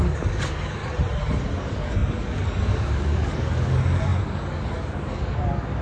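Steady low rumble of urban background noise, with a short click just over half a second in and a slightly louder low hum for a second or so past the middle.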